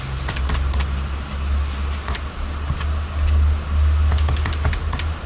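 Keys being tapped to enter a calculation: an irregular run of sharp clicks that comes more quickly near the end, over a steady low hum.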